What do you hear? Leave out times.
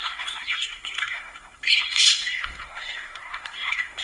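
Budgerigar chattering.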